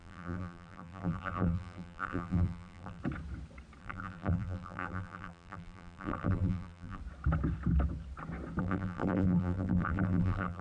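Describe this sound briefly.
Choppy sea water slapping and splashing against a plastic kayak hull in irregular knocks, over a low rumble.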